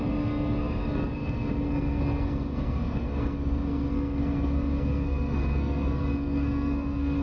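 Inside the cabin of an Airbus A320 climbing after takeoff: the steady drone of the jet engines and airflow, with a strong hum and several steady tones. It cuts off suddenly near the end.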